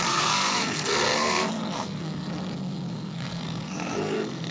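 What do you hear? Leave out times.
Several pit bike engines revving up and down.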